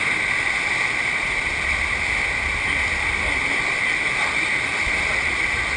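Steady rush of pumped water pouring over a sheet-wave surf machine.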